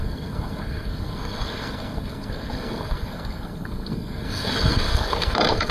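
Wind buffeting the microphone over lapping water. About five and a half seconds in, a short burst of splashing and rustling as a shot duck is grabbed and lifted out of the water.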